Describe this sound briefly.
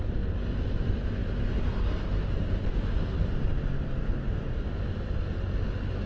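Wind buffeting the microphone of a moving motorcycle, with the engine and road noise running steadily underneath.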